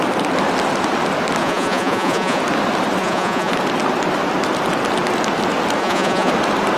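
Steady outdoor background noise: an even hiss at a constant level, with faint, scattered light ticks.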